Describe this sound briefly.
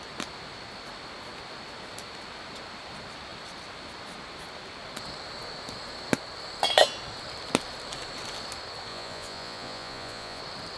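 Wood fire crackling in a clay stove.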